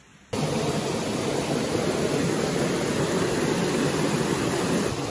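Steady flowing of a shallow, rocky stream, starting abruptly under half a second in after near silence.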